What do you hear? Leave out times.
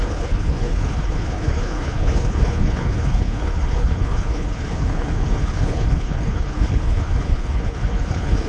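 Wind rushing over the camera's microphone and tyre noise on wet asphalt as a mountain bike coasts fast downhill, with a faint steady hum underneath.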